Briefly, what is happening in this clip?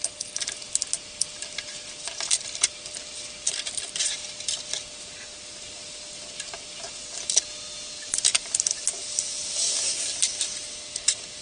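Scattered small clicks, taps and rustles of hand-stitching thick leather: thread snips clicking and thread pulled through the leather on a cutting mat.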